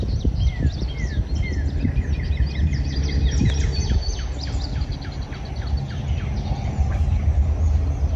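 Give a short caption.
Several wild birds singing and calling in a marsh, with strings of quick, repeated chirps and trills, over a steady low rumble.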